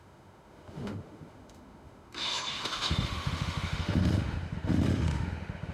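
Honda Shadow Aero 1100's V-twin engine being started: it cranks and catches suddenly about two seconds in, then runs with two blips of the throttle.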